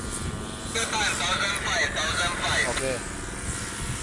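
Distant paramotor engine and propeller droning steadily overhead, with faint voices talking partway through.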